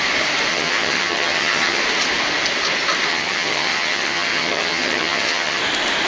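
Steady hiss of rain falling, with a few faint clicks scattered through it.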